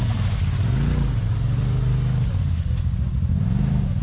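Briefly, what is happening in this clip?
Polaris RZR side-by-side engine revving hard in repeated rises and falls as it claws through deep mud.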